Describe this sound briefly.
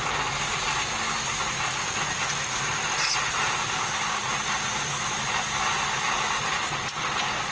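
Train cab noise at line speed: a steady rushing roar of wheels on rail and wind.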